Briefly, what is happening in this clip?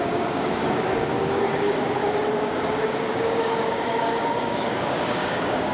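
Singapore North South Line MRT electric train running on an elevated viaduct. The electric traction motors give a whine that climbs steadily in pitch as the train gathers speed, over a running rumble with a few faint clicks.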